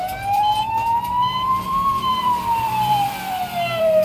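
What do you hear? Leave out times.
Emergency vehicle siren wailing.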